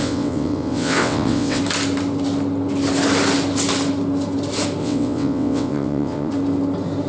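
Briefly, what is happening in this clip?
Handling noise from assembling a collapsible camp cot: its fabric bed rustling and its poles and plastic leg clips clicking and knocking as they are fitted.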